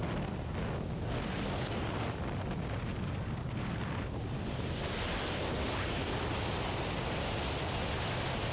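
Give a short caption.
Freefall wind pounding on a helmet-mounted GoPro's microphone.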